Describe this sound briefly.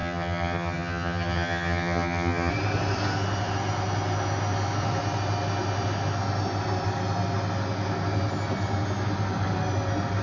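Hotpoint WF250 front-loading washing machine in a short spin burst.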